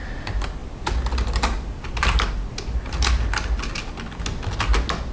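Computer keyboard being typed on: faint, irregular keystrokes in short runs with pauses between them.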